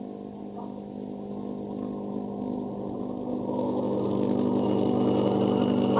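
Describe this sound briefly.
Motor vehicle engine running at a steady pitch, growing steadily louder as it approaches.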